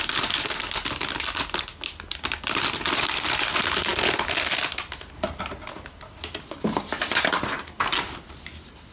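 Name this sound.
plastic bag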